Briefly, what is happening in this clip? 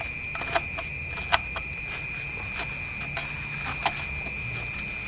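Kitchen knife slicing and shaving a white vegetable held in the hand, giving irregular sharp clicks, a few of them louder. Under it, night insects keep up a steady high-pitched trill.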